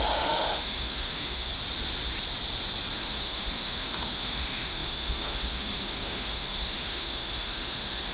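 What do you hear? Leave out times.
Steady, high-pitched drone of a chorus of insects.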